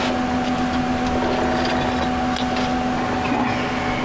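A steady low hum, with a few light clicks of a fork against a frying pan as a flatbread is turned.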